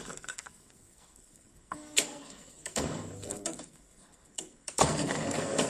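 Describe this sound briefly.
Jura Impressa A5 bean-to-cup coffee machine brewing: a steady pump hum with a hiss of water and coffee pouring into the cup.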